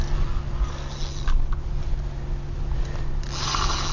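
Korum KXi 80 freespin reel and rod working while a hooked barbel is played: a loud, continuous mechanical grinding over heavy low rumble. A brighter, higher rasp comes in near the end.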